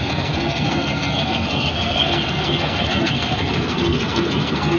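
Rice combine harvester running at work, its engine and threshing machinery making a steady mechanical din.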